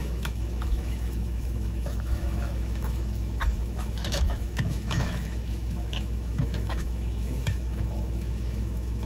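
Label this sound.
knife chopping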